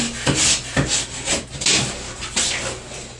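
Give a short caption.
Wallpaper being worked by hand.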